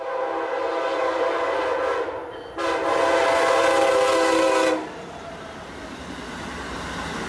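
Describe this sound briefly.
Amtrak Acela Express trainset sounding its horn in two long blasts.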